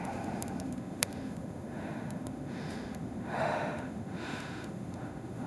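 Small campfire of feather sticks and wet kindling crackling, with a few sharp pops, the loudest about a second in. Several short breaths and sniffs close to the microphone.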